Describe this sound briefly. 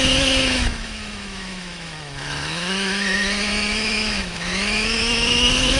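Small two-stroke nitro glow engine of an RC monster truck, picked up close by the truck's onboard camera, revving up and down over and over as the truck is driven, with several short drops back toward idle. Its exhaust was damaged in an earlier crash.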